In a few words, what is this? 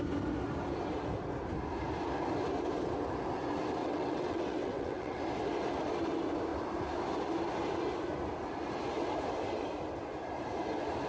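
passenger train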